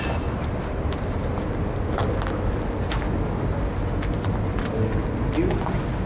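Irregular cracks and knocks of footsteps and brushing through dry debris and twigs, scattered unevenly, the loudest about two seconds in and just before the end, over a steady low rumble.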